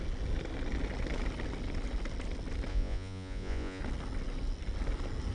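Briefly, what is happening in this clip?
Wind rushing over the camera microphone and tyres rumbling over a dirt track as a mountain bike descends at speed.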